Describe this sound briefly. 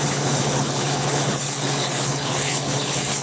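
Small table saw running steadily with a low motor hum, its blade cutting thin strips of slate into slate pencils with a continuous high grinding hiss.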